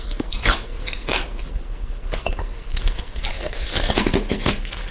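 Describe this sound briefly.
Ice coated in matcha powder being bitten and chewed close to a clip-on microphone.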